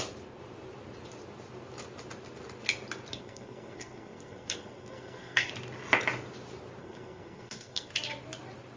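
Eggs being cracked into a glass bowl of chopped onion and chilli: scattered short clicks and taps of shell and glass, loudest about five to six seconds in and again near the end.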